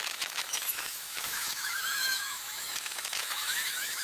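Fast-forwarded night street sound from a city tram stop: a dense, continuous crackle of rapid clicks with short squeaky chirps wobbling in pitch.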